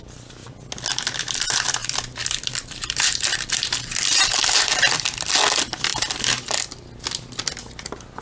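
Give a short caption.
Foil trading-card pack wrappers being torn open and crinkled, in several bursts of rustling with quieter gaps between.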